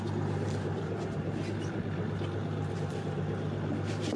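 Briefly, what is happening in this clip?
Boat engine running steadily with a low hum, under wind and water noise.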